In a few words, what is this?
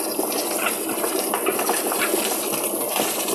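chicken plucker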